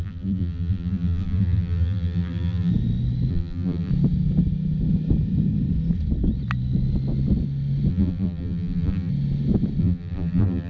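Yamaha XSR900's 847 cc inline three-cylinder engine pulling at low speed under light throttle, its note briefly dipping and coming back lower about halfway through. Wind buffets the microphone throughout.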